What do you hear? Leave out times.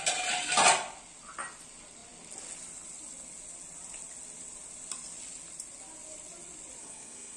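A metal spatula stirring and scraping cooked lauki and chana dal in a metal kadai.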